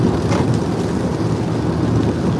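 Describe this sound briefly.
Steady road and engine noise inside the cabin of a moving car, an even rumble that holds level throughout.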